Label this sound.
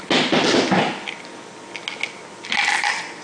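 candy wrapper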